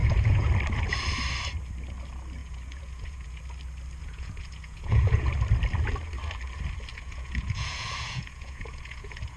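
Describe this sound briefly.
Diver's scuba regulator breathing underwater: three short hissing inhalations alternating with rumbling bursts of exhaled bubbles.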